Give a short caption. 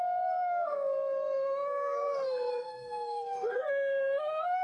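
Greenland wolf (a gray wolf subspecies) howling.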